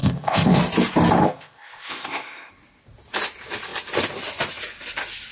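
Hands working at a taped styrofoam box lid: irregular scraping, crackling and tearing noises. They come in a loud cluster in the first second and a half, then as a run of short scrapes and ticks after a pause.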